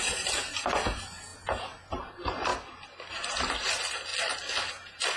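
Cardboard trading-card hobby box being handled and opened, with rustling and a few sharp taps and knocks as the foil packs are pulled out. A louder rustle comes near the end.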